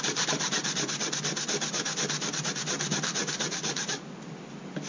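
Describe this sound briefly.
Green Scotch-Brite pad scrubbing a brass plate coated in metal polish, in rapid back-and-forth strokes.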